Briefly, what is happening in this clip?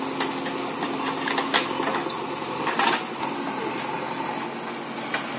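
Heavy diesel engines of a tractor and a backhoe loader running steadily at low speed.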